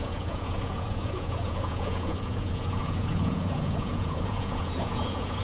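Steady low hum and rumble of an electric narrowboat under way at slow cruising speed, with a couple of faint high bird chirps.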